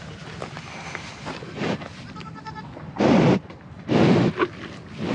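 A cow with its nose right at the microphone, breathing and snuffling: three loud breathy huffs about a second apart, the first about two and a half seconds in.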